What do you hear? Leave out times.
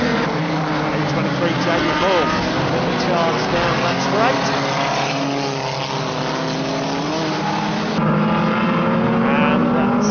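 A pack of pre-1975 classic banger race cars running together, several engines revving up and down at once with scattered sharp knocks.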